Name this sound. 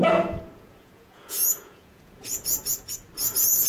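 finch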